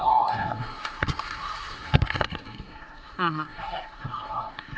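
Water sloshing and splashing against a camera held at the water's surface, with the lens dipping under at the start, and a few sharp knocks or splashes about two seconds in.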